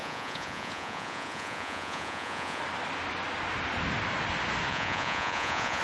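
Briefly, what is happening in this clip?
Street traffic: a car passes close by.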